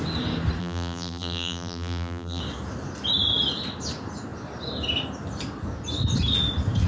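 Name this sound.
canary hybrid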